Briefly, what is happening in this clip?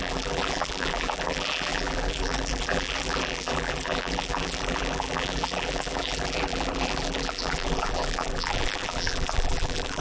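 A Doberman biting and chewing at a small pumpkin filled with raw meat.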